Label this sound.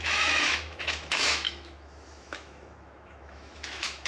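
impact wrench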